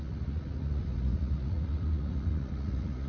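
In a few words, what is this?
car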